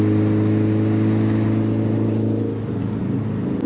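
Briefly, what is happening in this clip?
Mitsubishi Lancer Evolution X's turbocharged 2.0-litre four-cylinder, with full titanium exhaust and open dump, heard from inside the cabin while driving.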